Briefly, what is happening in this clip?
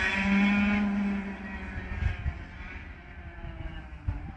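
Go-kart engines revving up and down around a track, the pitch repeatedly rising and falling. Three loud surges stand out, each falling away again.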